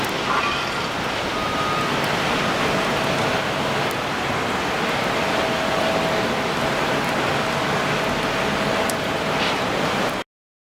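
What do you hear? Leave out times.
Airbus A350-900 jet airliner taxiing, its Rolls-Royce Trent XWB turbofans running at low taxi power with a steady jet noise.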